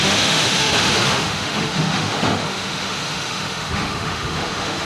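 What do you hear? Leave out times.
A dump truck's engine runs steadily while asphalt is unloaded.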